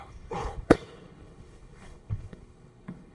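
A basketball bouncing on a hardwood court a few times, sharp thuds that echo in a large empty arena. The loudest comes about half a second in.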